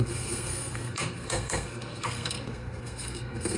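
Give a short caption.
Spoon scraping bouillon paste out of its jar and knocking against the inside of a stainless steel stockpot as the paste is stirred into the broth: scattered clinks and scrapes over a steady low hum.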